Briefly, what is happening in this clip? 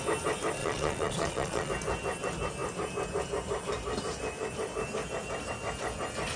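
Lionel Mickey Mouse toy train running on its plastic track, its motor and wheels making a steady, rapid rhythmic clatter.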